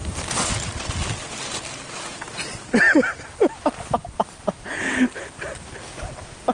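A quick run of short animal calls about two and a half seconds in, each chirp sliding up and down in pitch, followed by a couple of single calls.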